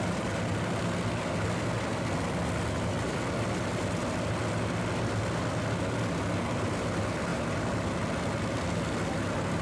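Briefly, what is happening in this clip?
Supercharged nitromethane-burning NHRA Funny Car V8 engines idling steadily.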